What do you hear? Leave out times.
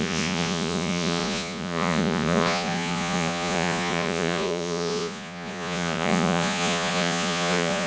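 Several 85cc two-stroke motocross bikes racing together. Their engines rev up and down over and over and overlap, with the pitch rising and falling as the riders accelerate and shift.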